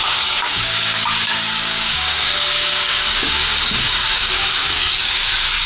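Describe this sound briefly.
Boiled mutton and its cooking water sizzling steadily in a hot pan of oil and fried onions.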